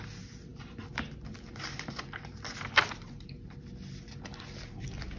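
Glossy catalogue pages being turned and handled: faint paper rustling with a few soft clicks, the sharpest about two and a half seconds in.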